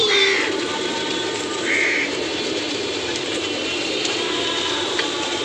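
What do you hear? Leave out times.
A flock of pigeons cooing steadily and continuously, with three short, higher-pitched calls cutting through.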